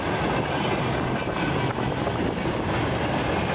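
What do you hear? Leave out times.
Freight train of tank cars hauled by a VL80-series electric locomotive passing close by: a loud, steady rumble of wheels on rails with rapid clicks over the rail joints.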